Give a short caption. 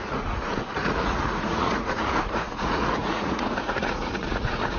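Mountain bike ridden downhill over a snowy, muddy trail: steady rushing wind noise on the microphone and tyre noise, with frequent knocks and rattles of the bike over bumps.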